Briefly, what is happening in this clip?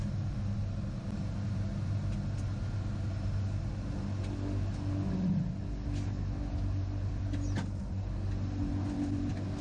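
Twin Otter's Pratt & Whitney PT6A turboprop engine and propeller running steadily, heard from inside the cabin.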